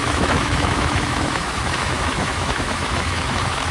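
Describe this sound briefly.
Motorcycle engine running while riding at a steady pace, with wind noise rushing over the mic.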